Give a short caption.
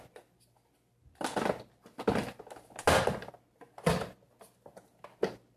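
Plastic casing and inner housing of a Nespresso Vertuo Next coffee machine being handled and taken apart by hand: irregular clicks, knocks and short scrapes of plastic parts, with a few louder knocks.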